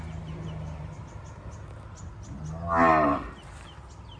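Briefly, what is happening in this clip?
Brahman-cross cattle mooing.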